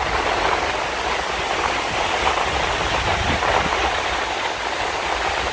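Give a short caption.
Ocean surf on a sandy beach: a steady wash of breaking waves.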